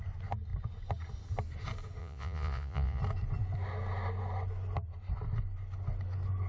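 Footsteps crunching through dry leaf litter and brushing past shrubs, with irregular twig snaps and crackles over a steady low rumble on the camera microphone.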